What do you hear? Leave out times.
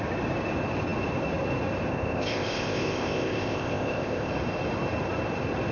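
A pair of English Electric Class 20 diesel locomotives hauling a train, heard from the train: steady engine and running noise with a high-pitched whine, growing slowly louder, and occasional clicks over the rails.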